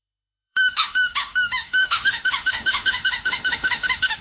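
Rapid, regular run of short high squeaks from a squeaker, about five a second and all at much the same pitch, starting about half a second in.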